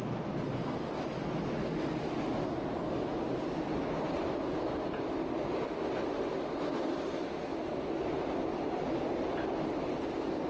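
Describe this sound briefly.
Inside a SEPTA Adtranz M4 Market-Frankford Line subway car under way in the tunnel.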